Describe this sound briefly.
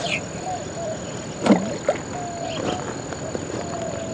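Riverbank ambience: steady high-pitched insect trilling.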